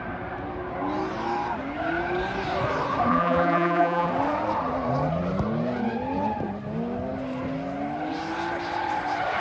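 Two drift cars, one a Toyota Chaser, sliding in tandem. Their engines rev up and down again and again, loudest about three seconds in, over the screech of the spinning tyres.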